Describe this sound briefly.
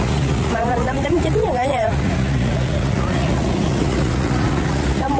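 Steady low rumble of motor-vehicle engines and street traffic, with voices talking on and off over it.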